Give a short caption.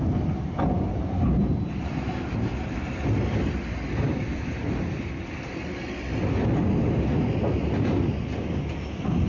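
Heavy diesel trucks rolling off a ferry's steel ramp onto a steel-grate dock: engines running, with clanking as the wheels cross the ramp plates and grating.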